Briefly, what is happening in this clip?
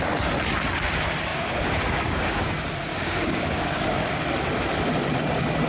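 John Deere 8850 tractor's V8 diesel engine running at idle just after starting.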